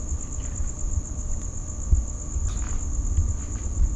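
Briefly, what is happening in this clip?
A continuous high, fast-pulsing trill of night insects such as crickets, over a steady low rumble on the microphone.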